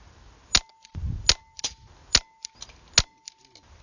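Daystate Red Wolf PCP air rifle firing: four short, sharp cracks in quick succession, a little under a second apart.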